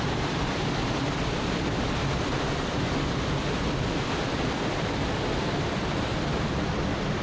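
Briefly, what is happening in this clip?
Steady rush of a waterfall and cascading creek water.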